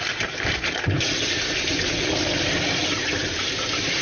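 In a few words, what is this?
kitchen tap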